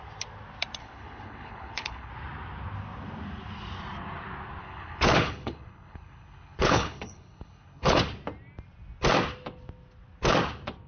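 Five single shots from a .223 AR-15 rifle, fired at an even pace about a second and a quarter apart starting about four and a half seconds in. Each shot is followed by a faint ping of the bullet striking a steel target. A few light clicks of handling the rifle come first.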